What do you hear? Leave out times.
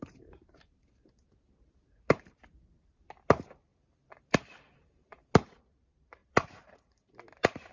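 Hatchet chopping kindling on a wooden chopping block.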